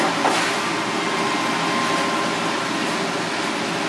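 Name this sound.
ventilation fan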